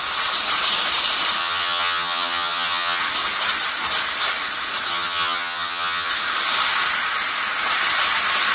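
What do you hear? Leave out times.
Philips electric pressure cooker venting steam through its pressure-release valve.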